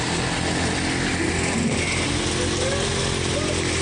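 A vehicle engine idling steadily, a low even hum, with faint voices in the background.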